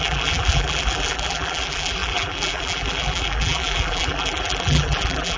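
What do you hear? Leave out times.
Wind rushing over the microphone with low, gusty buffeting as a bicycle coasts downhill.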